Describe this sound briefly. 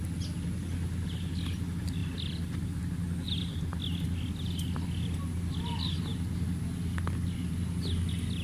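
A vehicle engine runs with a steady low drone. Over it, birds chirp in short, rapid clusters of high notes through most of the stretch.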